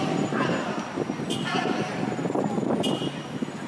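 Street traffic, a motor vehicle running close by, under the overlapping chatter of a crowd of protesters, with two short high hisses about a second and a half and three seconds in.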